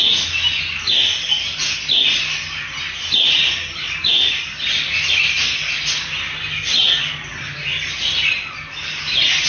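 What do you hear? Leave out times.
Budgerigars chirping and chattering: a near-continuous run of quick, high chirps and squawks.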